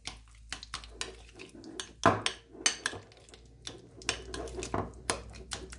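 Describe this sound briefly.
Metal fork stirring a thick cream-cheese and sour-cream mixture in a ceramic bowl, clinking and scraping against the bowl in quick, irregular taps.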